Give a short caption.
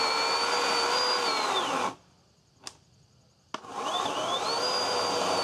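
Oregon 40V battery chainsaw's electric motor whining at a steady high pitch as it cuts a birch log, the pitch sagging and recovering again and again as the chain bites.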